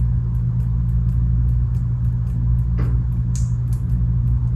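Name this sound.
paintbrush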